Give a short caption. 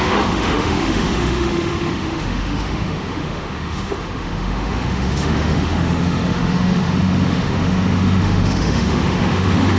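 Heavy dump truck's diesel engine running as its raised bed tips out a load of gravel and rock, with a few sharp knocks from the falling stones.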